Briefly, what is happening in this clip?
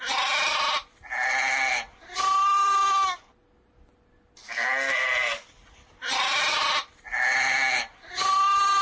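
Sheep bleating over and over, about two dozen calls in groups of three to five with short pauses between.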